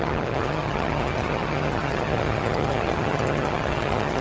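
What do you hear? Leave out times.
A model train running along its track close by.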